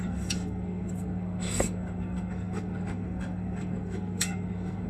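Metal spoon clicking and scraping against a foil food tray and dishes a few times, with a brief rustle of the foil, over a steady low hum.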